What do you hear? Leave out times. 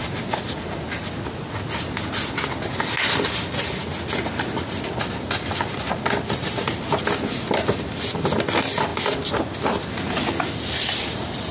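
A sheet of A4 paper being folded by hand: faint rustling and the scrape of fingers pressing the creases flat, with a few sharp crinkles.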